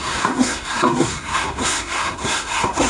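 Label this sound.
spokeshave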